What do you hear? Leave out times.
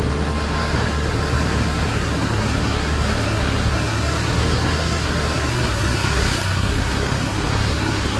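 Can-Am 1000 ATV's V-twin engine running steadily while riding.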